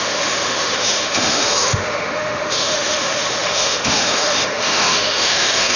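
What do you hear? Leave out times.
An upholstery-cleaning extractor runs with a steady motor hum while its hand tool is drawn over sofa fabric in repeated strokes.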